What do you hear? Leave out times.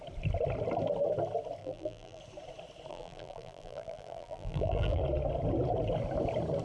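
Scuba breathing through a regulator, heard underwater.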